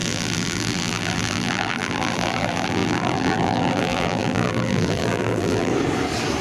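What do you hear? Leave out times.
A MiG-29's twin Klimov RD-33 turbofan jet engines at takeoff power as the fighter rolls down the runway and climbs away.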